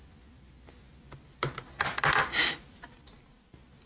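A few short, soft clicks about halfway through an otherwise very quiet stretch.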